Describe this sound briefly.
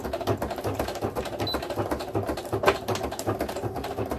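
Computerized sewing machine stitching Velcro tape onto fabric with a rapid, even needle rhythm. It runs in several goes.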